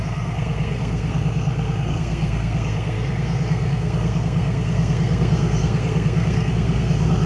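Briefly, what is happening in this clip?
Indian Railways YDM4 metre-gauge diesel locomotive with its ALCO engine, working under load as it pulls a passenger train away, with heavy exhaust smoke. A steady low, pulsing engine sound grows steadily louder as the locomotive approaches.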